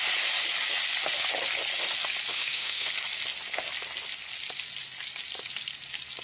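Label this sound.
frying food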